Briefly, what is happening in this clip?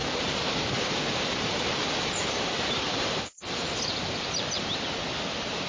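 Waterfall rushing: a loud, steady noise of falling water.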